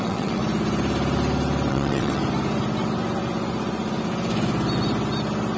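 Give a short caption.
Boat engine running steadily at an even speed.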